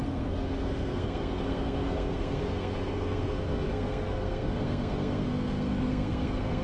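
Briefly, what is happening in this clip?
Motorcycle engine running steadily while cruising in a high gear, its pitch holding nearly level, over a heavy rumble of wind on the microphone.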